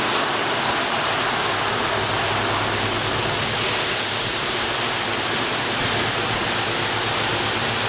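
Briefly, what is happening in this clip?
Christ Varius automatic rollover car wash in its brush wash: water spraying and hissing while the rotating brushes sweep over the car, with a steady hum underneath.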